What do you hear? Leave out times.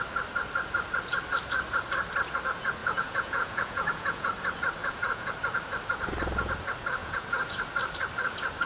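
Chukar partridge calling.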